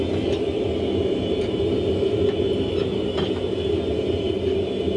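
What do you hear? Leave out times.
Steady roar of a gas forge's burner, with scattered light clinks of metal as tongs and the hot steel blade are handled.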